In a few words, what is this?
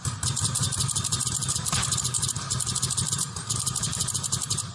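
paintball marker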